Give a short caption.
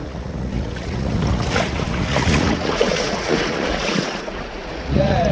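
Wind buffeting the microphone over sloshing shallow sea water, with irregular splashing.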